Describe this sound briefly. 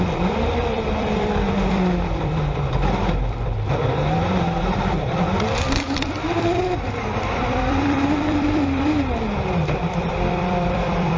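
Dirt-track race car engine heard from inside the cockpit, revving up and falling back again and again as the driver accelerates and lifts through the corners, with sharp drops in pitch at gear changes.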